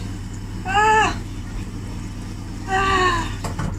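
Two short wordless cries, each rising then falling in pitch, about two seconds apart, over a steady low hum.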